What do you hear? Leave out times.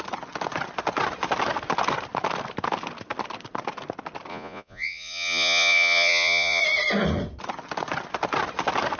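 Horse hooves clip-clopping in a quick rhythm.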